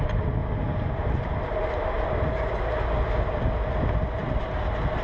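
Wind buffeting the microphone of a camera mounted on a moving bicycle: a loud, continuous low rumble with a steady hum running through it.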